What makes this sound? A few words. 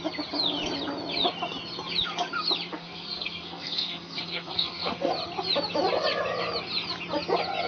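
chicks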